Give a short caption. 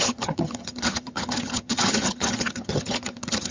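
Plastic candy-kit packaging being opened and handled: crinkling and rustling of the wrappers.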